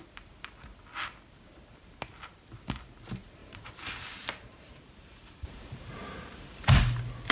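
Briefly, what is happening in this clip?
Hands handling a 1/14 RC truck and its battery and charging plugs: scattered small plastic clicks and rustles.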